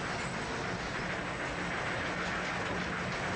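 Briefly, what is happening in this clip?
Automatic sack-palletizing machinery running: a steady mechanical din with a few brief clicks.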